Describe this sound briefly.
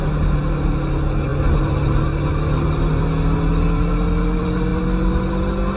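Aprilia Tuono motorcycle engine running under steady throttle while riding, its pitch rising slowly as the bike gains speed, over a constant rush of wind and road noise.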